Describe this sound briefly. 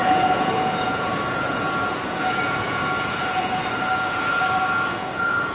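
JR Freight Class EF66 electric locomotive running light, its wheels giving a steady high-pitched squeal of several tones together.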